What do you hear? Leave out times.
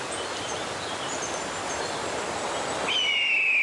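Outdoor nature ambience.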